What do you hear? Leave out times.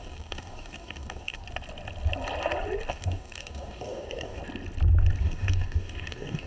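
Underwater sound picked up by a cased action camera: muffled water movement and gurgling, with many sharp clicks and crackles all through.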